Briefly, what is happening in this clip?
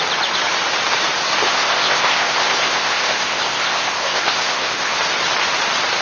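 Steady forest rain falling on leaves and trees: a dense, even patter of drops that keeps up at the same level.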